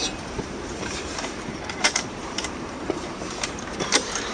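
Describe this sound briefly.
Footsteps climbing concrete stairs.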